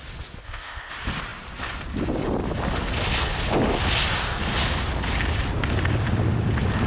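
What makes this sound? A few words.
skiing wind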